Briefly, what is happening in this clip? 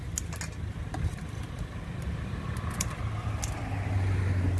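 Kitchen scissors snipping a crab over a steel mixing bowl: scattered clicks and clinks over a low, steady background rumble.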